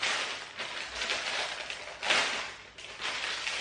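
Thin plastic packaging bag crinkling and rustling in irregular bursts as it is handled and opened to take out a bikini, loudest a little past two seconds in.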